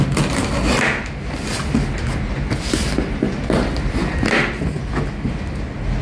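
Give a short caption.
A box-cutter blade slitting packing tape on a cardboard box.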